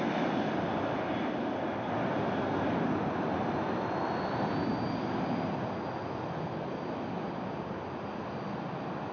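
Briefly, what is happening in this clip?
Boeing 737 jet engines running up to takeoff thrust during the takeoff roll.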